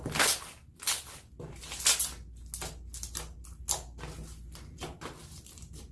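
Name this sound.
slime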